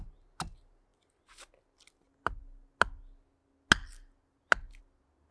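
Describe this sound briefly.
Carving hatchet chopping a wooden spoon blank held against a chopping stump.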